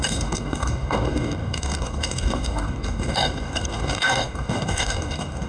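A crunchy snack being bitten and chewed while a foil snack packet is handled and crinkled: a string of sharp crackles and clicks, loudest a little past three and four seconds in.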